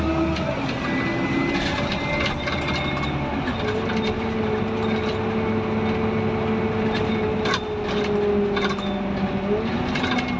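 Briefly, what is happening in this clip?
Inside a Scania N230UD Omnidekka double-decker bus under way: the engine and drivetrain run with a steady drone and whining tones that step in pitch a couple of times.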